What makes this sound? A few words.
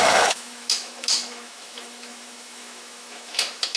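metal lathe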